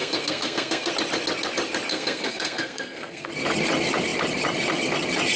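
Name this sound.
power hammer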